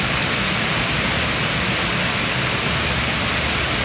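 Steady, even hiss of background noise with no distinct knocks or clicks.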